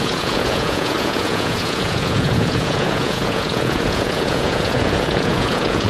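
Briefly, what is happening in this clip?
Torrential rain pouring steadily onto a paved lane and the surfaces around it, a dense, unbroken hiss of heavy rainfall.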